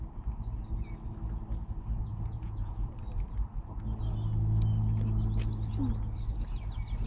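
Wild birds singing, with many quick chirping notes in short trills, over a low steady hum that swells around the middle.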